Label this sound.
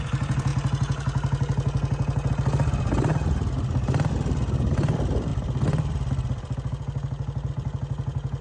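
motorcycle engine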